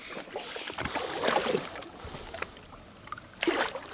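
Slushy ice water splashing as two young Weddell seals tussle at the surface, loudest about a second in, with a short snort near the end.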